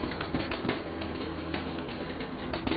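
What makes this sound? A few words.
massage tapping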